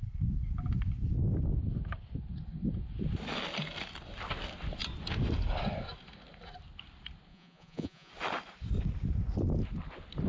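Gusty wind rumbling on an action camera's microphone, with scattered clicks and knocks from a crossbow being cocked and handled. The rumble eases off between about six and eight seconds in, and a few sharper knocks come near the end.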